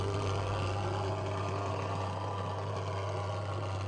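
Handheld thermal fogger's pulse-jet engine running with a loud, steady buzzing drone while it pumps out insecticide fog.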